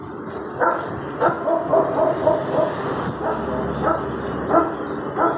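A dog barking repeatedly, a string of short barks at about two a second, starting about half a second in.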